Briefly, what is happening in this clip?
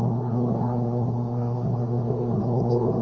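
Steady low droning hum built from a few held tones, unchanging in pitch, with a few faint short chirps now and then.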